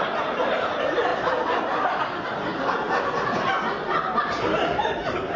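Audience laughing at a comedian's punchline, a steady wave of laughter that holds at a constant level without letting up.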